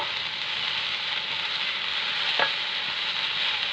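Chicken and chopped vegetables sizzling in a hot non-stick kadhai over a high gas flame, stirred with a wooden spatula: a steady frying hiss with two short spatula scrapes.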